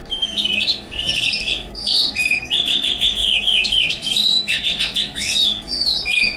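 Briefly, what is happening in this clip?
Pine grosbeaks chirping and warbling as the male courts the female.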